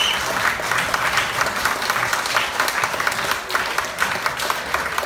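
Audience applauding, a dense run of many claps, with a brief wavering whistle from someone near the start.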